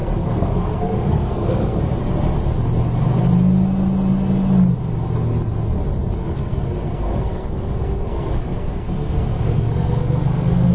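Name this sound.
bus engine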